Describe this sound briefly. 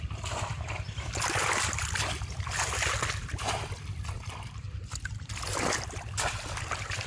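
Shallow muddy pond water splashing and sloshing as a bamboo polo fish trap is plunged into it, in several irregular splashes.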